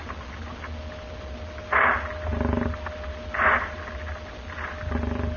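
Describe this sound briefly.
Animal calls at close range.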